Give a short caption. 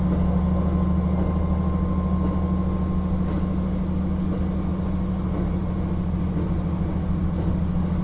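KiHa 40 1700-series diesel railcar running: the diesel engine hums steadily under power.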